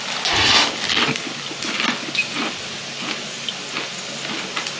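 A man chewing a mouthful of grilled pork belly ssam with chili pepper, garlic and ssamjang, with irregular short wet clicks and smacks.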